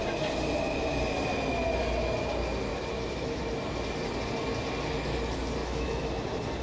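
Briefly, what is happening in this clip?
Washington Metrorail train pulling into an underground station.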